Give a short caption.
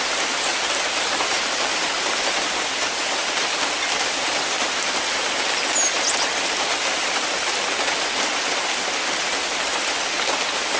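Steady rain falling on a conifer and a grass lawn, an even hiss of many small drops.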